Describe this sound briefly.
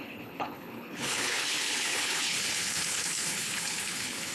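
Meat sizzling on an electric contact grill. A couple of clicks come first.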